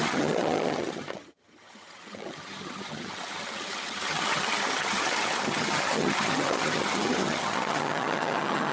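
Steady splashing of a plaza fountain's water jets, cut off abruptly about one and a half seconds in. An open-air city wash then fades back in and grows louder near the end as traffic noise comes up.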